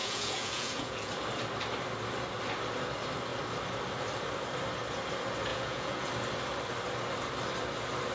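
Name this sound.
toilet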